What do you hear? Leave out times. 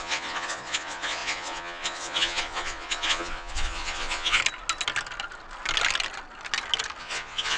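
Glass marbles rolling along a plastic marble-run track in running water, clicking against each other and the plastic in a dense, irregular patter over a steady trickle of water.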